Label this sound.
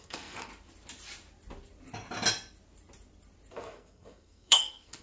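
coffee grinder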